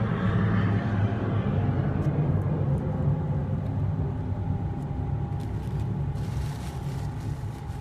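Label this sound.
engine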